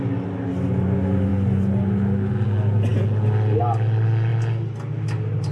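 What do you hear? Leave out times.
Several folkrace cars' engines racing at once, each repeatedly revving up and dropping back as they shift gears, overlapping with one another.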